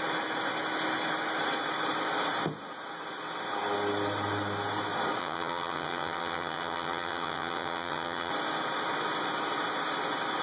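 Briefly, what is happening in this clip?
CNC-converted Grizzly G4002 metal lathe running a parting-off cut on hex bar stock, spindle turning with flood coolant spraying: steady machine noise.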